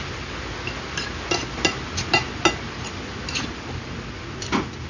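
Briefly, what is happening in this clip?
Metal spoon and fork clinking and scraping against a plate of rice while eating: about ten light, irregular clinks.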